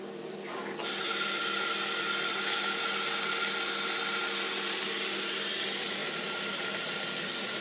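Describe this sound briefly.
Automatic lathe-type roll slitter running: a spinning vinyl tape roll is sliced by a circular blade, giving a steady hiss over a machine hum.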